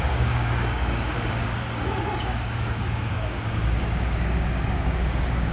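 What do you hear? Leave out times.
Low, steady hum of a diesel railway engine running at a distance.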